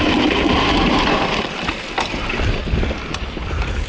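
Wind rushing over an action camera's microphone and mountain bike tyres rolling on a dry dirt trail, with a few sharp clicks and rattles from the bike. The rush is loudest at first and fades after about a second and a half.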